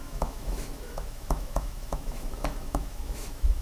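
Stylus tapping and scratching on a tablet while handwriting, a string of light clicks about two or three a second over a low steady hum.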